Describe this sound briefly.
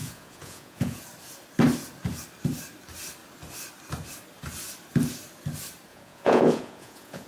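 Wooden rolling pin rolling out soft dough on a tabletop: a string of irregular knocks and taps of the pin against the table.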